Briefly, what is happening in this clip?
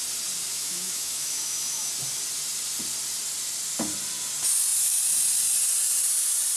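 Mori Seiki MT2000 CNC lathe running with its chuck spinning: a steady hiss with a faint low hum and a few sharp clicks.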